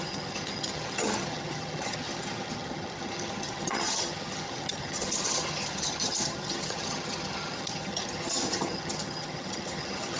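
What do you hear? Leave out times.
Stainless-steel surgical instruments, a needle holder and forceps, clicking and clinking at irregular intervals while the skin incision is sutured, over a faint steady hum.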